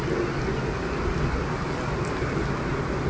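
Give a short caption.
Steady, low rumbling outdoor noise with no distinct events.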